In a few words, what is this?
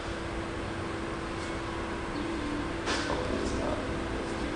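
hum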